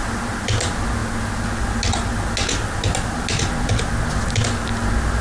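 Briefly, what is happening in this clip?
Computer keyboard keystrokes, faint, pressed one at a time in a slow, uneven rhythm of short clicks as numbers are entered.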